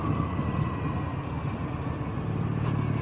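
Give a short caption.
Engine of a 2012 Triumph T100 865, an air-cooled parallel twin, running steadily.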